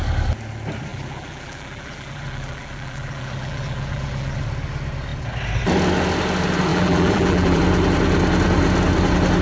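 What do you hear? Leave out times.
Diesel engine of a Manitou MT 1740 telehandler running steadily while its boom works as a crane.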